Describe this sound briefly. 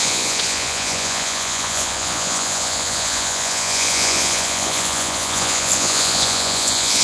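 Steady wash of small waves breaking on a beach, mixed with wind on the microphone.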